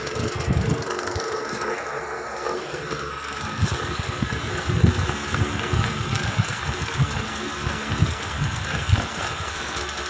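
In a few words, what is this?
machine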